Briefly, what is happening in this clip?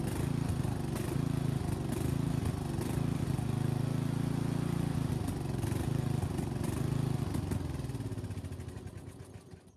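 Craftsman riding mower's swapped-in pull-start engine running steadily.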